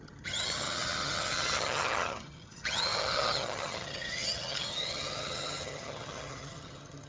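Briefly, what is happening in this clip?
HPI Mini Recon electric RC truck running on asphalt, its motor and gears whining up in pitch as it accelerates in several runs.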